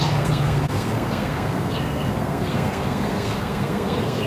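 Small birds chirping: short, falling high chirps about twice a second, over a steady low hum.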